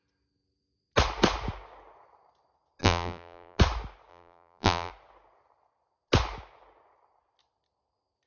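Six shots from a Colt Cobra .38 Special revolver, fired at an uneven pace, each followed by a short echo; the first two come close together. This empties its six-round cylinder.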